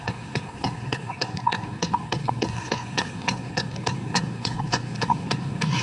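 Wooden pestle pounding garlic cloves and red chilies in a clay mortar: sharp, evenly spaced knocks, about three a second.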